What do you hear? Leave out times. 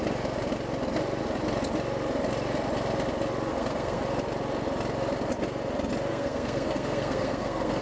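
Craftsman LT1000 riding mower's engine running steadily under way.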